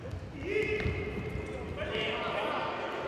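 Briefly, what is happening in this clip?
Futsal play in a sports hall: footfalls and the ball thudding on the court floor, with players shouting.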